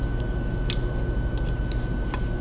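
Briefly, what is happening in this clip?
Small, sharp clicks at irregular intervals, about a dozen, as a metal loom hook taps and catches on the plastic pegs of a round knitting loom while the stitches are lifted off. A steady low hum and a faint high whine run underneath.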